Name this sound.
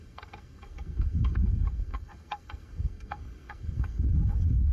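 drain plug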